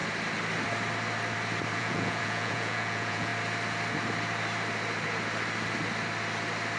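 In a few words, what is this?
boat engine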